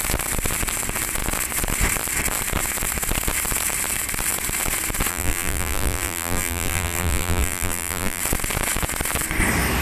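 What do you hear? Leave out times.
MIG welding arc crackling steadily as a weld bead is run on steel.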